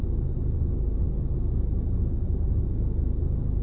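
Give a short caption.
Steady low rumble inside a parked car's cabin, with no distinct events.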